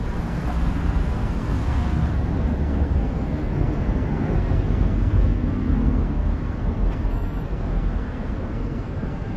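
Street traffic at a city intersection: a steady low rumble of car engines and tyres, swelling a little midway as a car passes close.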